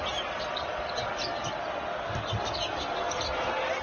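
Steady arena crowd noise with a basketball being dribbled on a hardwood court.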